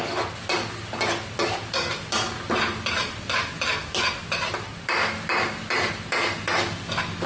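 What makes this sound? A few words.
wok stirring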